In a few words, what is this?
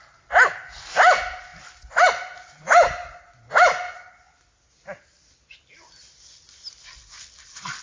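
dog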